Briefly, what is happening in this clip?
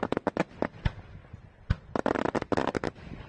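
Daylight aerial fireworks shells bursting in a rapid run of bangs over a low rumble.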